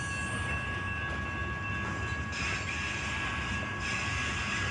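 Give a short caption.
Freight cars of a passing train, tank cars, centerbeam lumber flatcars and covered hoppers, rolling steadily along the rails, with a steady high-pitched tone running under the noise throughout.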